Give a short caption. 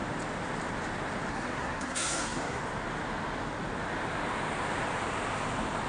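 Steady traffic noise from a busy multi-lane road.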